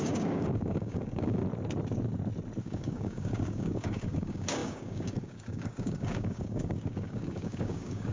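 Wind buffeting the microphone over the low, steady rumble of a small open boat on the sea. A single sharp click or knock comes about four and a half seconds in.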